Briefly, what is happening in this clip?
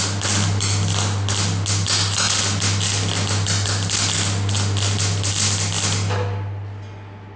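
MIG welding arc crackling and sputtering in quick pulses as steel is welded.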